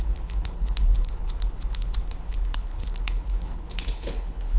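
Crisp crackles and clicks of a small wrapper handled by fingers right at the microphone: many quick, sharp ticks. About four seconds in comes a brief rustle, as of a plastic snack bag.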